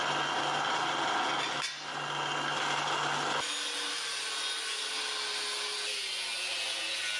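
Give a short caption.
Workshop metalworking on a steel plate. First a wire brush scrubs the plate in a few short, sharp strokes.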